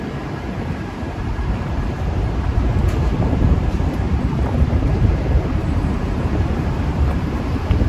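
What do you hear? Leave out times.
City street traffic.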